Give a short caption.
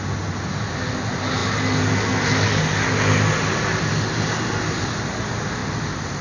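Steady street traffic noise.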